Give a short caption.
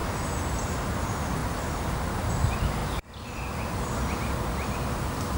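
Outdoor ambience: a steady rush of background noise with scattered short bird chirps.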